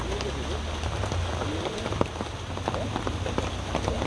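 Steady rain falling, with individual drops ticking sharply on nearby surfaces such as an umbrella and a car body, over a steady low rumble.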